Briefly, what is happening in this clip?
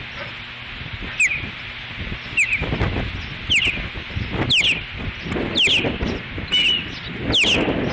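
Ospreys giving their alert call over and over.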